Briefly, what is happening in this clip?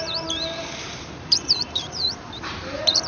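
House sparrows chirping: three short bursts of quick, high twittering calls.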